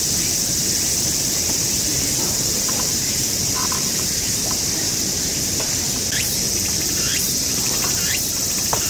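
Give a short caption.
Steady, high-pitched drone of cicadas calling in chorus.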